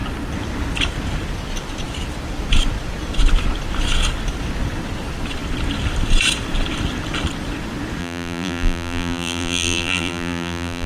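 Digging in wet sand and stones: irregular short scrapes and clinks, the loudest about halfway through and again near the end, over a steady low rumble.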